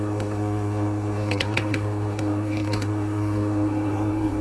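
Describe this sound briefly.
Small ultrasonic cleaner running with coins in its water bath: a steady electric hum.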